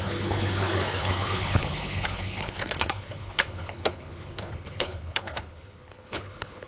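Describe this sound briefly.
Epson L1110 inkjet printer's mechanism running.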